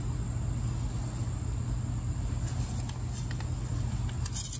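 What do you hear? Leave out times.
Small handling sounds of camp cooking gear and food packets, a few sharp clicks and some rustling, over a constant low hum and a steady high whine.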